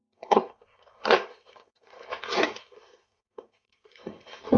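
Cardboard advent calendar door being torn and pushed open by hand: four short papery tearing and scraping rasps, the last one longest.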